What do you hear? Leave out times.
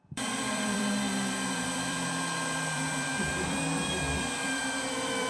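CNC router carving a wooden sign: the router spindle runs with a steady high whine.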